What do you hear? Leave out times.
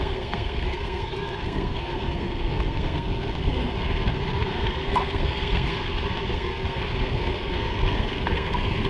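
Bicycle tyres rolling over a gravel trail with wind rushing on a handlebar-mounted camera's microphone: a steady, even rushing noise with a faint constant hum underneath.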